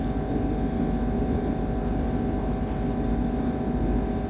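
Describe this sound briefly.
Idlis deep-frying in hot oil in a pan: a steady sizzle and bubbling, with a low steady hum underneath.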